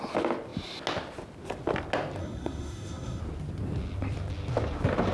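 Plastic front body panels of a Yamaha YFZ450R ATV being handled and pressed back into place: scattered clicks and taps of plastic on plastic, with a faint steady low hum in the second half.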